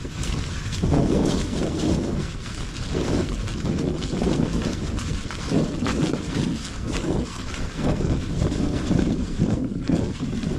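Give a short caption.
Bicycle tyres rolling over dry fallen leaves on a dirt trail, a continuous fine crackle, with wind buffeting the microphone in low, uneven surges.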